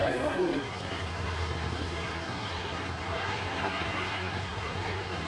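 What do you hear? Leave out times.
Bangladesh Railway diesel locomotive horn.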